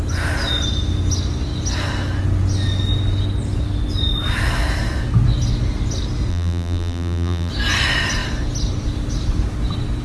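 A woman's breathing during bridge leg lifts, with a short, forceful exhale about every two to three seconds, over a steady low hum.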